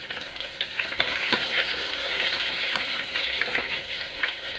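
Crushed shallots, garlic and fresh curry leaves sizzling and crackling in hot coconut oil in a pan: a dense, steady sizzle full of small pops.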